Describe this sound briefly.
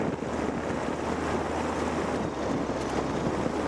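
Powered parachute's engine and propeller running as the cart rolls over a grass strip, under heavy wind noise on the microphone.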